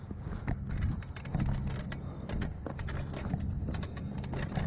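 Footsteps with scattered clicks and rattles from a bicycle being pushed uphill on foot, over a low steady hum.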